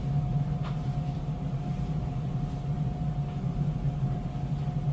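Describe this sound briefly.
A steady low mechanical hum with one constant higher tone, over which hand tools give scattered light clicks and knocks as they work on the tractor's clutch area.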